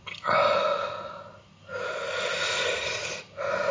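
A man breathing heavily through his mouth from the burn of a whole 7 Pot Douglah chilli pepper: a sharp gasp about half a second in, then long, heavy breaths, about one every one and a half seconds.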